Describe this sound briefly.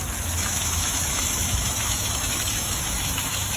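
Splash-pad fountain jets spraying water, a steady hiss of spray falling on wet concrete.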